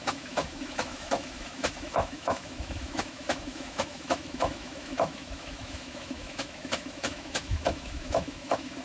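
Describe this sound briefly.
A cleaver chopping wild greens, leaves and stems, for pig feed.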